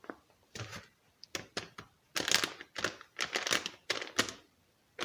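Foil coffee bag crinkling as it is handled, in short irregular bursts of crackling and rustling.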